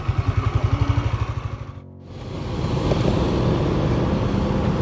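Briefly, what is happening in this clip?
Road traffic, mostly motorcycles.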